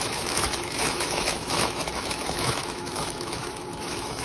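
Crinkling and rustling of craft materials being handled, a dense run of small crackles, as pieces of lace trim are rummaged through; it eases off toward the end.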